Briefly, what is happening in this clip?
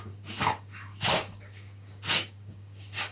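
Golden retriever rolling and wriggling on her back on a rug, making about a dozen short, noisy huffs and rubbing sounds, irregularly spaced.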